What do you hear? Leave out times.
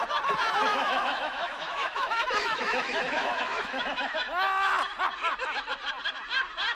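Several men laughing loudly together in hearty, overlapping cackles.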